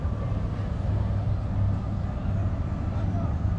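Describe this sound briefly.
Steady low drone of a boat engine running, over a constant wash of water and wind noise, with faint voices in the background.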